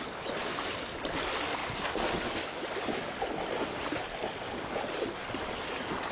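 Steady rushing of river current, heard close up.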